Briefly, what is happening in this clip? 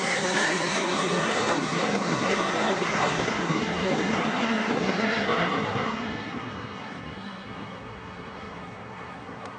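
Boeing 767-300ER's twin jet engines at takeoff power as the airliner climbs out overhead.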